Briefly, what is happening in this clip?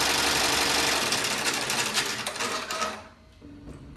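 12-needle MakeIT P&E commercial embroidery machine stitching at speed, a steady rapid mechanical clatter.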